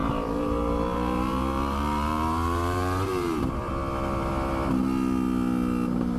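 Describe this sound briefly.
Yamaha R3's parallel-twin engine running on the road.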